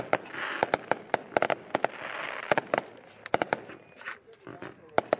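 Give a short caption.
A Red Apple Fireworks 'Supernatural' 64-shot consumer firework cake firing.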